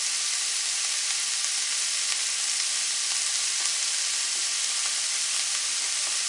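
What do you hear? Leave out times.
Pork, carrot and onion sizzling steadily in hot oil in a nonstick frying pan. A utensil stirs the food.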